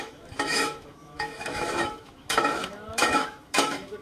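A long-handled steel ladle scraping and knocking round a large metal cooking pot, stirring a thick stew in repeated strokes about every half second to second, each with a faint metallic ring. The stew is having fresh coconut oil mixed through it at the end of cooking.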